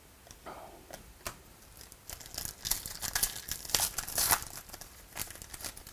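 Trading-card pack wrapper being torn open and crinkled by hand: a faint run of crackles and small clicks, loudest about three to four and a half seconds in.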